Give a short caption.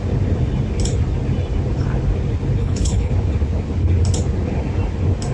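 Computer mouse clicking.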